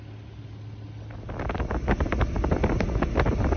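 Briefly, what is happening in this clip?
A bass boat under way with its outboard motor running, nearly buried under heavy wind buffeting the microphone.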